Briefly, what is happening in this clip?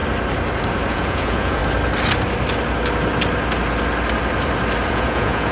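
Heavy diesel engine of a concrete pump truck running steadily during a slab pour, with many short, sharp clicks and knocks over it.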